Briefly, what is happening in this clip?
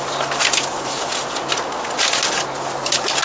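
Hole-punched paper instruction sheets being flicked through in a ring binder: a run of quick, soft paper rustles and flaps as page after page is turned.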